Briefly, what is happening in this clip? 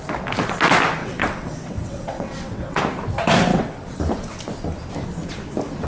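Irregular footsteps and small knocks on a stage floor as a person moves about and handles things.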